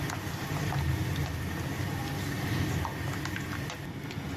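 A spoon stirring green chicken karahi in a pan, giving scattered clicks and scrapes against the pan, over the steady sizzle of the bubbling curry and a low rumble.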